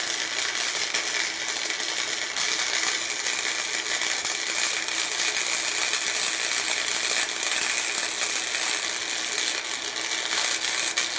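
Wire-feed welder's arc crackling steadily as a bead is laid around the joint between a steel exhaust pipe and a new catalytic converter's inlet tube, with a faint steady hum under it.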